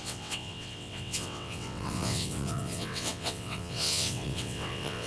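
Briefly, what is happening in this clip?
Close-miked eating: a woman slurping up a big mouthful of saucy black bean noodles and chewing, with small wet clicks of chopsticks and lips.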